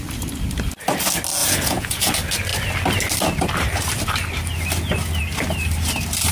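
Irregular knocks, clatter and rustling of gear and straps being handled in a canoe. A string of short, quick chirps sounds in the middle stretch.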